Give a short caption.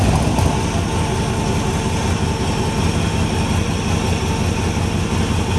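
1967 Chevrolet Corvette's 427 big-block V8 with side-mount exhausts idling steadily just after being started.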